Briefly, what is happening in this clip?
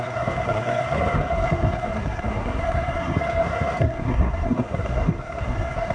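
Smithy 3-in-1 lathe-mill's drill press head running, a steady motor and spindle whine.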